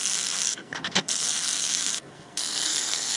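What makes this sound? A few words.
shop tool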